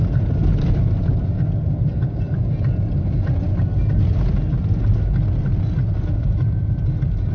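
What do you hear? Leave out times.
Steady low rumble of engine and tyre noise inside the cabin of a 4x4 driving along a road.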